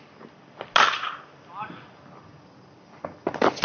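Sharp cracks of a cricket ball being struck by a bat in practice nets: one about a second in that rings off briefly, and another just before the end after a few lighter knocks.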